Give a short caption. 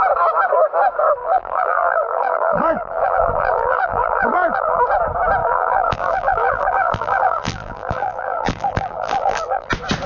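A flock of Canada geese honking, many birds calling over one another.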